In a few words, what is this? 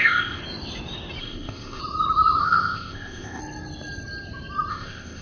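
birds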